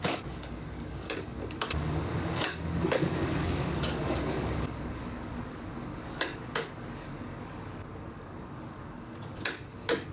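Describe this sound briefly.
Irregular light knocks and clinks of soap-cutting work: a wire soap cutter, a wooden cutting box and freshly cut soap bars handled and set down, with soft rustling between.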